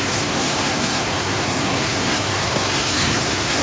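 Firefighting hoses spraying water onto a burning house: a steady rushing hiss, with a steady low engine hum underneath.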